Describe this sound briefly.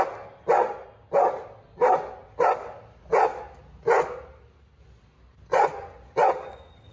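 Black-and-white pit bull-type dog barking in sharp single barks.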